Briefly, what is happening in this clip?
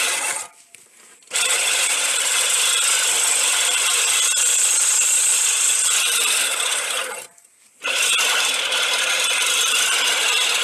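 Greenworks 25062 18-inch push reel mower being pushed through grass, its spinning reel blades cutting against the cutter plate.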